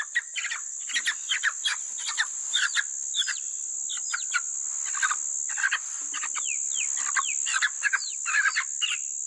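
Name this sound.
bird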